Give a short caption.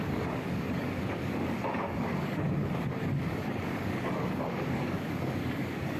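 Steady, loud rushing noise of a fast, muddy river with a working tracked excavator's engine, and a faint beeping alarm that comes and goes as the excavator travels.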